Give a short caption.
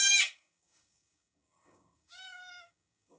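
Nigerian Dwarf goats bleating: one loud high-pitched bleat.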